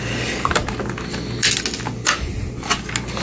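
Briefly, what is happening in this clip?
Small sharp clicks and taps of wire body clips being pulled from an RC buggy's body posts and the plastic body shell being handled.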